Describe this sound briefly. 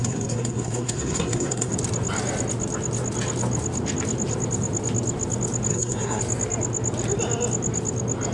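Rapid, evenly pulsed high-pitched chirping of an insect, continuing throughout, over a steady low hum.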